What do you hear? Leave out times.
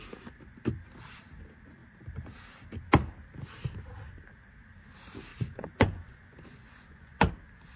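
Plastic inner door trim panel of a 2022 Subaru Outback being pushed and slapped onto the door by hand.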